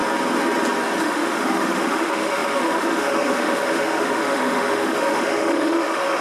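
Woodworking lathe running with a hand-held turning tool cutting a spinning brass rod: a steady machine whir mixed with the noise of the cut.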